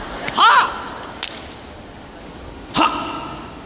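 A man's short martial-arts yell about half a second in, followed by a sharp crack and, near the three-second mark, a second hit with a brief ring.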